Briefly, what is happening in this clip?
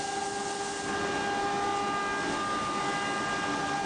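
HOMAG CNC woodworking router running: a steady high whine of several tones over a loud airy hiss.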